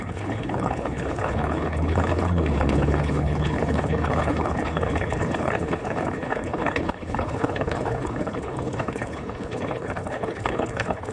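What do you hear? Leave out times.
Metal shopping cart rolling over road pavement, its wheels and basket rattling steadily.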